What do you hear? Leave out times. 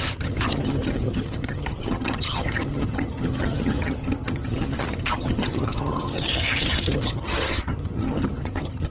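Close-miked eating.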